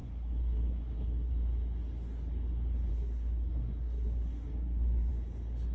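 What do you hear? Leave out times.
Kitten purring close to the microphone: a steady low rumble that swells and eases with each breath. Faint brushing sounds come from a hand stroking its fur.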